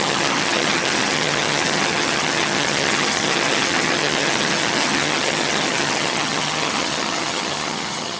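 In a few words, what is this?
waterfall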